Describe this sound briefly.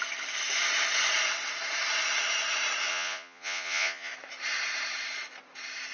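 Hot steel spanner, still around 500 °C, sizzling as it is quenched under a running tap.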